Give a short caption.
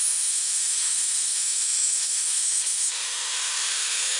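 Electric angle grinder with a flap disc grinding the weld beads off steel spanners. The motor's whine drops in pitch each time the disc is pressed into the metal and climbs back as it is eased off, many times over.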